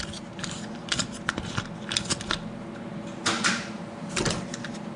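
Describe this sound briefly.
Plastic toy monster trucks handled in the hands: clicks and clatter of hard plastic bodies, suspension and wheels.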